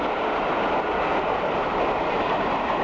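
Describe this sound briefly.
Steam-hauled train's passenger carriages rolling past on the rails, a loud, steady noise of wheels and running gear.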